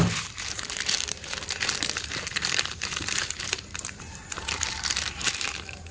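Thin clear plastic bag crinkling and crackling irregularly as hands squeeze and knead soft bait paste packed inside it, with a louder brief burst at the very start.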